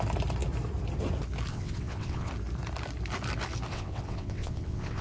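Plastic bag crinkling in dense crackles while sliced rice cakes are shaken out of it into a pot of dumpling soup, over a steady low hum.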